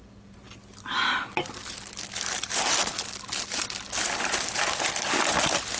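Disposable plastic gloves crinkling and rustling as a hand picks through a cardboard box of fried chicken and potato wedges, after a light knock about one and a half seconds in.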